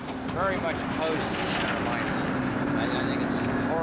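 Indistinct voices talking, over a steady low engine hum from machinery running at the mine.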